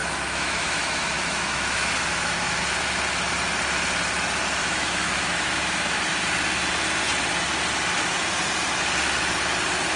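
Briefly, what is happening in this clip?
Massey Ferguson 375 diesel tractor engine running steadily under heavy load, pulling a trolley piled high with sugarcane.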